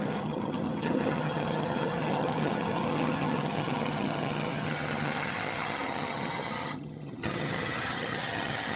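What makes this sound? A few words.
drill bit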